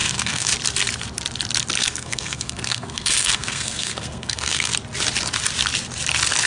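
The red paper wrapping of a pack of big paper firecrackers being torn open and crumpled by hand: an irregular run of crinkling and ripping.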